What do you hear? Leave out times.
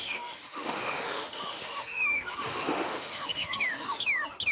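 Gulls calling over surf that washes in long surges.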